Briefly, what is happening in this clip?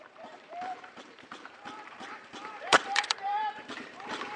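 Paintball markers popping across the field.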